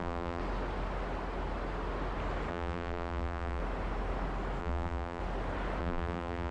villa roccabella le pradet
surplombant la méditerranée
Le Pradet, France